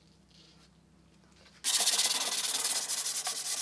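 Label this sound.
hand sanding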